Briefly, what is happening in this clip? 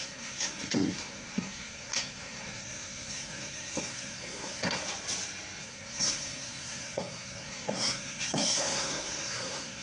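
Rustling and crackling of fresh leafy herbs and a plastic bag as leaves are picked off their stems by hand.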